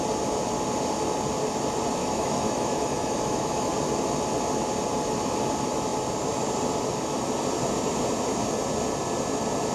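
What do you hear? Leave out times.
3D-printed model jet engine running steadily: a continuous rushing hiss with several high whining tones.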